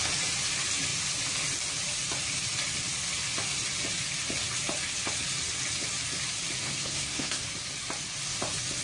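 Sliced onions sizzling steadily in hot oil in a pot, stirred with a wooden spoon that gives occasional light clicks.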